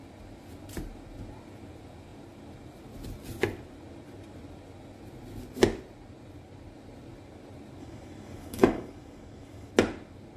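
Kitchen knife cutting through broccoli and knocking on a cutting board: five separate chops, spaced a second or more apart, the third and fourth the loudest.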